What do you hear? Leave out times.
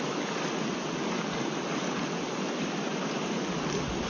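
Water pouring over a concrete dam spillway into the pool below: a steady rushing noise.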